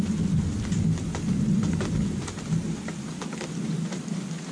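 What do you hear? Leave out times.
Thunderstorm: steady rain pattering, with two long low rolls of thunder.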